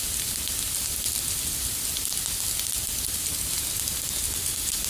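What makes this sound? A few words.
campfire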